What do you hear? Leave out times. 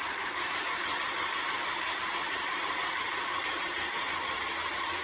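Airless paint sprayer spraying wall paint: a steady, loud hiss from the spray gun, with a low steady machine hum underneath.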